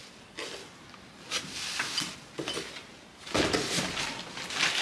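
Packaging and objects being handled in a cardboard box: scattered light knocks and rustles, a sharper knock about three and a half seconds in, then steadier rustling of cardboard and plastic wrapping.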